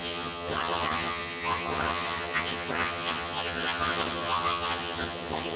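Pickleball paddles striking plastic balls: irregular sharp pops from the surrounding courts, echoing in a large indoor hall.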